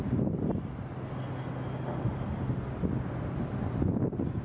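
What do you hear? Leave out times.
Wind buffeting the microphone in uneven gusts, with a low steady hum underneath.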